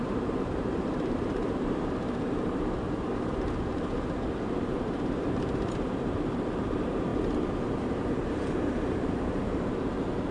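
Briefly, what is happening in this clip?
Toyota minivan driving along a road, heard from inside the cabin: steady engine and road noise with no change in level.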